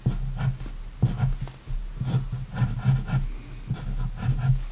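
Wooden graphite pencil scratching on a sheet of paper over a wooden desk, drawing short zigzag strokes about two or three a second.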